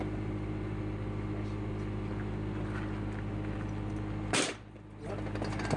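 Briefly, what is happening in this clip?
Steady low machine hum throughout.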